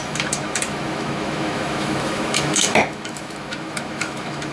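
Hands handling small brass fittings and plastic tubing: scattered light clicks and taps, with a sharper click about three seconds in, over a steady low hum.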